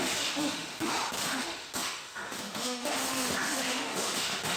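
Boxing gloves landing punches during sparring: a string of sharp smacks at an uneven pace, several a second at times, with short vocal sounds in between.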